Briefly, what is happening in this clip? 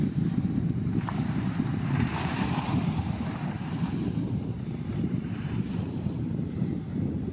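Wind buffeting the microphone in a steady low rumble.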